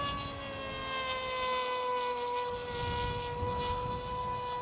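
Electric motor and propeller of an RC flying wing whining steadily in flight, the pitch easing down slightly over the first two seconds or so, then holding. Low wind noise underneath, strongest around three seconds in.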